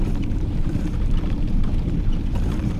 neoscenes: cycling around the munitions bunkers
UT, USA, 16 April 2010